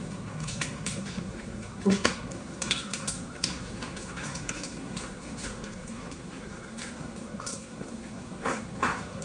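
Eating sounds: chewing, with scattered small cracks and clicks of crab shells being broken and picked apart by hand, over a faint steady hum.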